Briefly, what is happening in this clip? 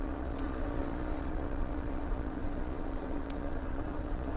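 Steady hum of running machinery: an even mechanical drone with one strong held mid-low tone and fainter steady tones above it, and a few faint ticks.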